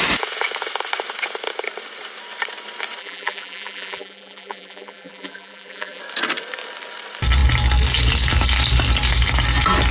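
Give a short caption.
Clicks and knocks of a pan and utensils.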